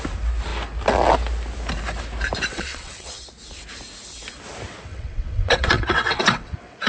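Small handling sounds: rubbing and scraping, with a short cluster of clicks and knocks about five and a half seconds in.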